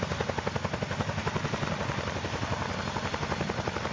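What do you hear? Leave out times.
Boeing CH-47 Chinook tandem-rotor helicopter running close by as it lifts and carries a slung vehicle load, its rotor blades chopping in a fast, even pulse.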